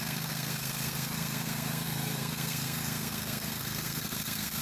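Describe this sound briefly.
Cub Cadet CC30H rear-engine riding mower running steadily under load while mowing and bagging leaves.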